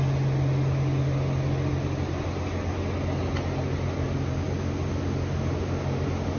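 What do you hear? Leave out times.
Steady machinery hum with a strong low drone.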